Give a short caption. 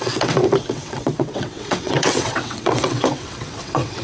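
Domestic computerised sewing machine running in four short spurts with pauses between, zigzag-stitching elastic and fabric binding together.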